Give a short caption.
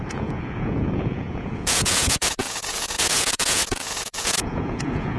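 Steady low rumbling roar of Masaya volcano's active lava lake, degassing and churning in the Santiago crater, with a few faint crackles.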